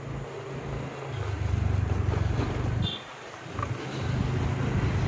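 Motorcycle engine running under way. It pulls harder from about a second in, eases off briefly about three seconds in, then picks up again.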